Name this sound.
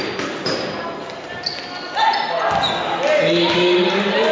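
buzzer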